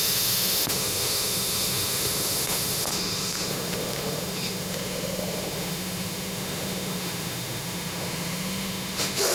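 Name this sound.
ambient noise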